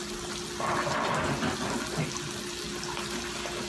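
Salmon with bell peppers and onions sizzling in butter in a frying pan: a steady frying hiss, with a louder rushing noise for under a second about a second in.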